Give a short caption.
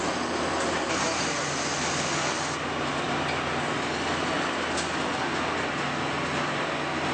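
CNC machine running in a machine shop, a steady dense noise over a low hum, the sound of the machine and its coolant at work on a steel torque-tool housing.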